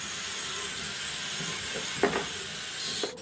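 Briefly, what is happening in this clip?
Metal clicking and rattling from a sewing machine head's mechanism being handled and fitted by hand.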